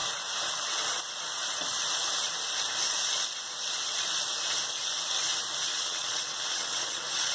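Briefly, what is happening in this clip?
Hot caramelized sugar and butter sizzling and bubbling steadily in a pan as cold milk and cream are poured in and stirred, the liquid hitting the hot caramel.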